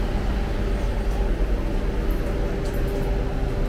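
A row of running vending machines humming steadily, a constant tone over a low, even rumble.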